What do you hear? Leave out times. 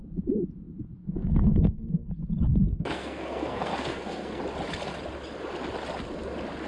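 Muffled low knocks and rumbling.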